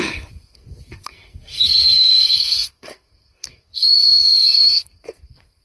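A dog whistle blown in two steady, high-pitched blasts of about a second each, a recall signal to the dogs.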